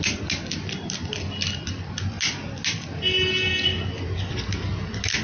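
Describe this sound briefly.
Plastic fidget pad being clicked by hand: a series of sharp, irregular clicks from its buttons and switches.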